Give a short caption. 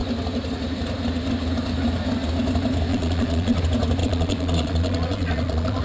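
Engines of classic American cars idling as they roll slowly past one after another, with people talking around them.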